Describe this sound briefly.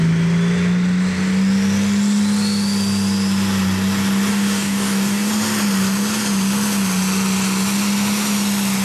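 Turbocharged diesel engine of a New Holland Limited Pro Stock pulling tractor at full power hauling the weight sled.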